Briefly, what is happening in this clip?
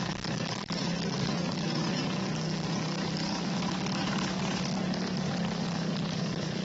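Small off-road vehicle engine running steadily at low trail speed.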